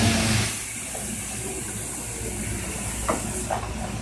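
N-gauge model trains running on the layout track: a steady rushing hiss, with a short low hum at the start and a few faint clicks a little over three seconds in.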